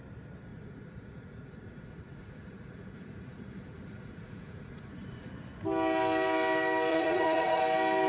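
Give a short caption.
Diesel locomotive's multi-note air horn sounding for the grade crossing as the train approaches.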